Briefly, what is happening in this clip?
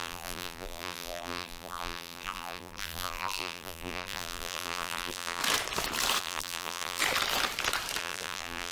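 Crisps being bitten and chewed close to the microphone, a loud crisp crunching with a few short lulls, and the plastic crisp bag rustling as a hand reaches into it.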